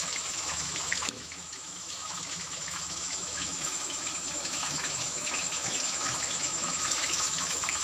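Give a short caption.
Egg-and-cornflour-coated pieces of meat deep-frying in hot oil in a steel wok.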